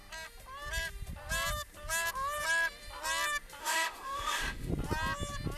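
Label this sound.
crane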